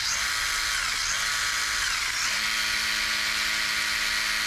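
Brushless motor and drivetrain of a JMRC S910 1/16-scale RC truck running at full throttle with its wheels spinning freely in the air: a loud, steady, high-pitched whine, with a few brief dips in pitch.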